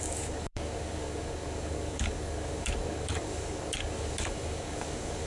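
About five separate computer keystrokes, roughly half a second apart, in the second half, over a steady low electrical hum. The sound cuts out for an instant about half a second in.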